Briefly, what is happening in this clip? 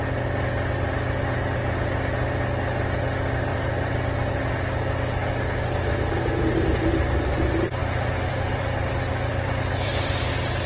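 A steady low mechanical hum runs throughout.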